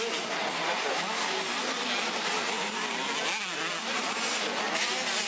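85 cc two-stroke motocross bike engines revving on and off the throttle, several overlapping engine notes rising and falling, with one sharp swing in pitch about three and a half seconds in.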